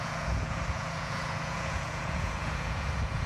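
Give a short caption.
Engines of a Fendt wheeled tractor and a John Deere tracked tractor running steadily under heavy load as they pull against each other: a deep, even diesel drone with a steady hum above it.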